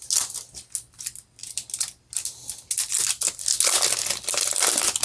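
Foil Yu-Gi-Oh Toon Chaos booster pack crinkling and tearing as it is ripped open by hand: scattered sharp crackles that get denser and louder about three seconds in.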